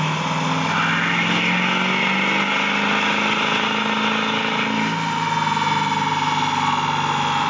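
Duramax 6.6 L V8 turbodiesel in a GMC Sierra running loud and steady on a chassis dyno, its rear wheels spinning the rollers. A whine rides over the engine note and rises slightly in the second half.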